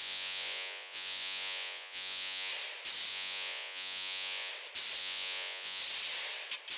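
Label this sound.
rifle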